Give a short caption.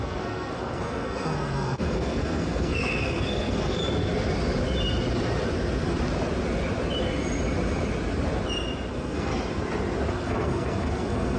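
A moving escalator running.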